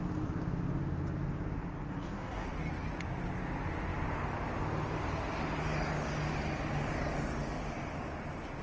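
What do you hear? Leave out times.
City road traffic.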